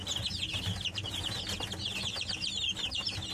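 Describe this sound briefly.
A crowd of young chicks peeping without a break, many short, high, downward chirps overlapping, over a faint low steady hum.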